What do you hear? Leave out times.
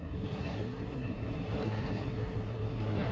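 Freight cars of an intermodal train rolling through a grade crossing.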